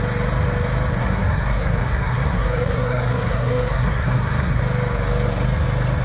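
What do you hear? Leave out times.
Miva VA13C mini crawler excavator running steadily while its boom, arm and bucket are worked, the engine note joined by a constant whine.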